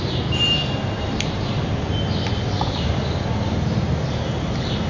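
Steady low background rumble with a few faint, short high chirps and ticks scattered through it.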